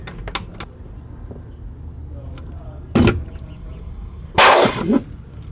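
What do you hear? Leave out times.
Rivet nut tool setting riv nuts in an aluminium bracket: quick light clicks as the tool is worked.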